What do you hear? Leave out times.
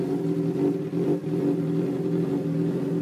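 Honda CBR600RR inline-four engine in a custom ATV idling steadily.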